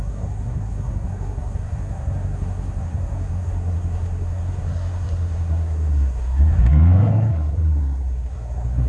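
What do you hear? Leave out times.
Muffler-deleted Dodge Challenger Scat Pack's 6.4-litre HEMI V8 exhaust droning while driving, heard from inside the cabin.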